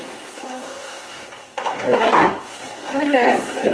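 Indistinct talk from people in a meeting room, quiet at first, with a louder burst of voice about two seconds in.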